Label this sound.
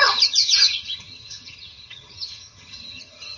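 birds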